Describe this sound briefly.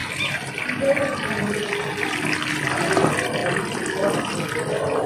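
Water from a homemade PVC-pipe garden fountain spraying up in jets and splashing back down into its round tray basin, a steady splashing.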